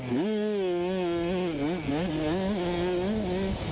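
The rider's own 85cc two-stroke motocross bike engine at race pace, heard close from the rider's helmet: the revs climb sharply about half a second in, then hold high with quick rises and dips as the throttle is worked, easing off near the end. Wind rush runs underneath.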